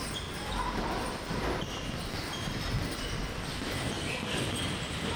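Boxing gloves thudding on heavy punching bags: repeated, irregular blows over a steady background of gym noise.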